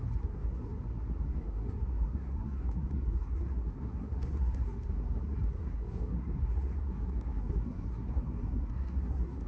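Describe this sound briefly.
Cabin noise of a Boeing 737 MAX 8 taxiing, heard inside the cabin: a steady low rumble from its CFM LEAP-1B engines at idle and its wheels rolling over the taxiway.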